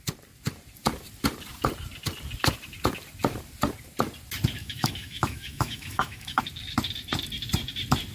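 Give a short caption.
Wooden pestle pounding chilies and garlic in a wooden mortar.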